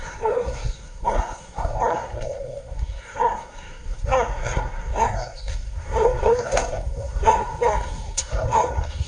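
Dogs barking repeatedly at a stranger walking by, short barks coming roughly every half second to second, with one drawn-out falling whine about two seconds in.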